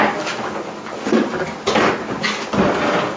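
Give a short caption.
A dishwasher being shoved slowly into its cabinet opening.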